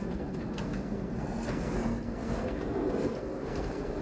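Lisbon street tram heard from on board, running slowly along its rails: a steady low rumble of wheels and running gear, with scattered light clicks and rattles.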